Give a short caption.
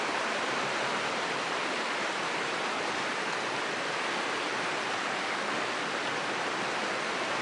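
Shallow river rushing over rocks and stones: a steady, even rush of water.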